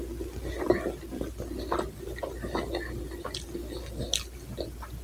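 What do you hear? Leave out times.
A person chewing a mouthful of double cheeseburger close to the microphone: soft, scattered mouth clicks and smacks.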